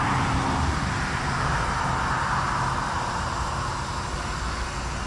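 Steady outdoor background noise: a low rumble under a hiss, with no distinct events.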